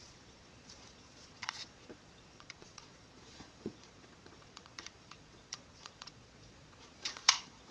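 Light scattered clicks and rustles of hands handling satin ribbon petals and a hot glue gun while gluing a ribbon flower, with two louder knocks near the end.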